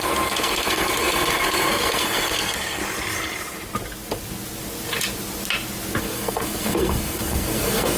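KitchenAid tilt-head stand mixer running steadily, its flat beater creaming softened butter with white and brown sugar. The motor stops about three and a half seconds in, followed by a few clicks and knocks as the mixer is handled and its head tilted up.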